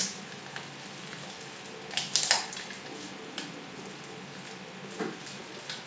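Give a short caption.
Clear slime packed with Orbeez water beads being squeezed and kneaded by hand, giving scattered wet squishing clicks and crackles.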